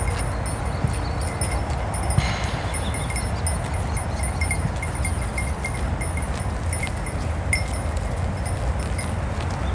grazing sheep, bird, highway in the background
Capation : ZOOMH4n
15 April 2022, 19:00